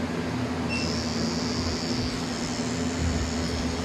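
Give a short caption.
A steady low mechanical hum.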